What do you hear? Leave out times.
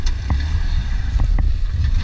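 Off-road Jeep's engine revving under load as it crawls up out of a ditch.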